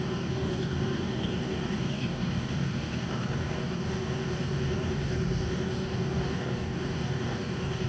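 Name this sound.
excavator engine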